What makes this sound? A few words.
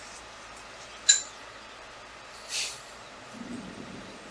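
clink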